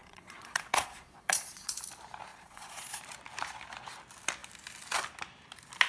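Stiff clear plastic blister packaging crackling and snapping irregularly as it is pried and peeled off its cardboard backing.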